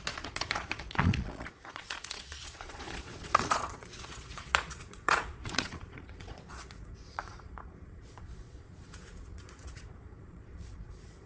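Clear plastic wrapping being crinkled and pulled open around new stainless steel cutlery: a run of crackling rustles in the first half, then quieter, with only a few faint ticks.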